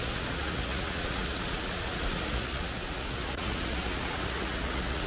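Steady rushing of water released from a dam outlet into the pool below: an even, unbroken noise with a deep rumble underneath.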